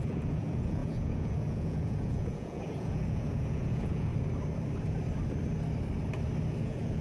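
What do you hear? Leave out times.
Steady low rumble of a moving vehicle heard from inside its cabin while it travels along.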